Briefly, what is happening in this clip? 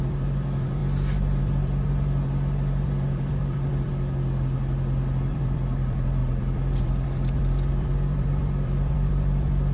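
Four-wheel-drive vehicle's engine running steadily at low revs, heard from inside the cabin, as it crawls in first gear in low range.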